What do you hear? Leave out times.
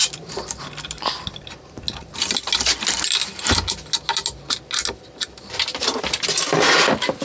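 Small tools and plastic parts being worked by hand: an irregular run of clicks, ticks and rattles from pliers, a hex key and the plastic links of a cable drag chain.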